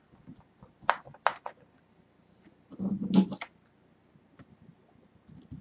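Light clicks and taps of a small precision screwdriver working the screws out of a Dell Latitude laptop's bottom cover, with the loose screws being handled. There are three clicks in quick succession about a second in, a brief muffled handling sound around three seconds in, and faint ticks near the end.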